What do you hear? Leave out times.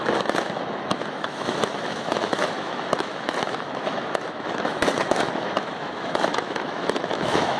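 Many fireworks going off at once.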